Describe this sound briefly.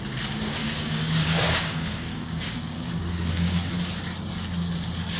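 Plastic bag crinkling and rustling under cats as they wrestle and shift on it.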